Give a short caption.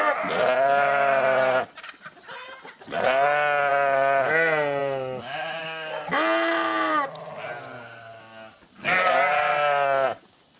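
A flock of sheep bleating: many loud, quavering bleats overlapping at different pitches. They come in waves.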